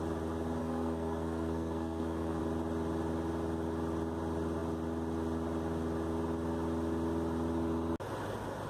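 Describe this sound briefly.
Cessna 172's piston engine and propeller.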